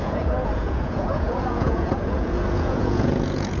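Go-kart engines running close by, a steady low rumble under a babble of voices.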